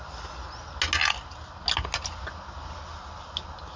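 Close-up eating sounds: a quick cluster of sharp, crisp crunches about a second in, then two more clicks around two seconds in, over quiet background.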